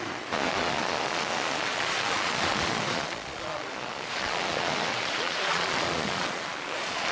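Sea surf on a pebble beach: waves breaking and washing back, swelling and falling away every couple of seconds, louder from just under half a second in.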